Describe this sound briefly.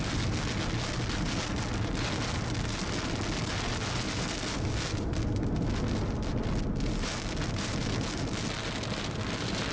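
Rain beating on a moving car's roof and windshield in a steady hiss, over the low drone of the car running on a wet road.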